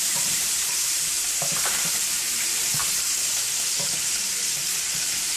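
Pork ribs and backbone sizzling steadily as they fry in a little oil in a pot. A wooden spoon stirs them and knocks lightly against the pot a few times.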